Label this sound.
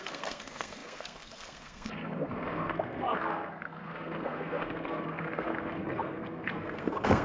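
water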